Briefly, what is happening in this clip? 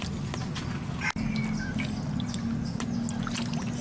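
Chickens around the yard, with a rooster crowing.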